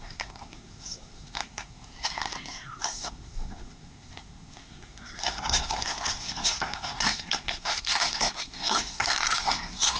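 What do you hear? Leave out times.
A phone case's cardboard and clear-plastic retail box being handled and opened by hand: irregular rustling, scraping and crinkling with many small clicks.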